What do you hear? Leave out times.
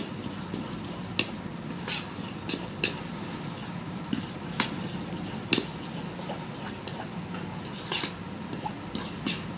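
Thick wheat flour and jaggery batter being mixed by hand in a steel bowl, giving short wet slaps and squelches at an irregular pace.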